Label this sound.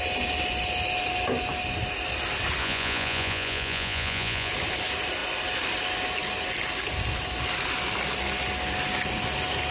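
vacuum cleaner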